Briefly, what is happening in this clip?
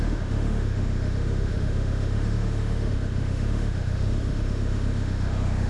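Suzuki Hayabusa's inline-four engine running at low revs while the bike is ridden slowly up a ramp into an enclosed trailer.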